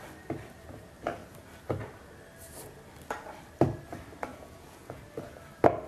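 Hands pressing and kneading a ball of stiff shankarpali dough on a round wooden rolling board, with irregular dull knocks, about seven in all, the loudest near the end.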